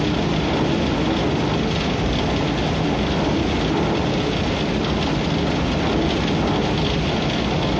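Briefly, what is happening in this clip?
Shaftless rotary thresher running steadily, its wire-cage drum turning with crop material tumbling inside; a loud, unbroken mechanical noise.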